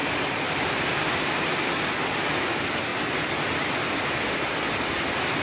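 Heavy rain pouring steadily in a tropical downpour, a dense, even hiss that stays at one level throughout.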